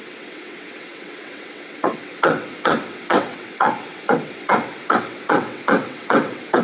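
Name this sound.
hammer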